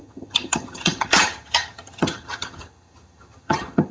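About a dozen hard, sharp clicks and clacks from a screwdriver bit-and-driver set being handled, its driver and fittings knocking and snapping, the loudest about a third of the way in.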